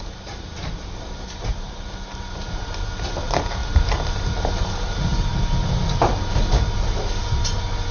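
Garbage truck's packer blade crushing a cloth-covered wooden chair in the hopper: a steady low mechanical rumble that grows louder a few seconds in, with scattered sharp cracks as the wooden frame breaks.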